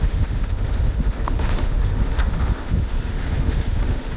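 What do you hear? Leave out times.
Mountain bike ride heard through an action camera's microphone: steady wind rumble on the mic, with tyres rolling over a rocky dirt trail and scattered clicks and rattles from the bike.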